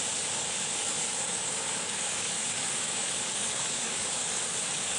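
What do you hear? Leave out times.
Small river waterfall pouring into a pool: a steady rush of falling water.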